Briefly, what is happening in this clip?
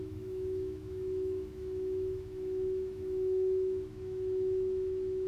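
Singing bowls ringing: a long, steady low tone that swells and fades in slow, regular pulses.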